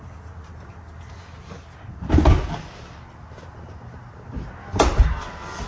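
Knocks and thumps of plastic trim and connectors being handled and pressed into place in a Tesla's rear centre console. There is one loud knock about two seconds in and a cluster of knocks around five seconds, and a faint steady tone starts at about the same time as that cluster.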